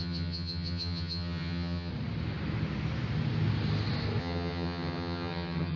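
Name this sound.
metal parts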